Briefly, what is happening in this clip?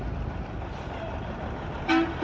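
Diesel semi trucks passing close by, their engines rising in pitch as they accelerate away.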